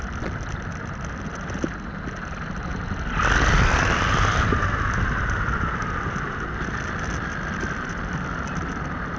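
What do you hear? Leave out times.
Electric drive motor and gearbox of a WLtoys 12628 6x6 RC truck whining steadily as it drives on asphalt.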